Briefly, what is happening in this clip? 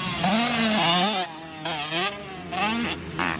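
Dirt bike engines revving up and easing off over and over.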